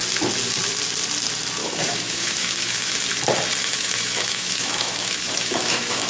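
Diced vegetables sizzling as they go into hot olive oil in a pressure-cooker pot. The frying hiss is steady, with several knocks as the carrot pieces land.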